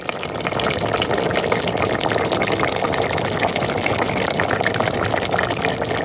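Pot of marqooq, dough sheets in a thick tomato and lamb broth, simmering: steady soft bubbling with many small pops.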